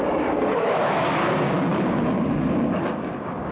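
SAAB 37 Viggen jet fighter passing at high power: its Volvo RM8 afterburning turbofan makes a loud rushing jet noise that swells about a second in and eases toward the end.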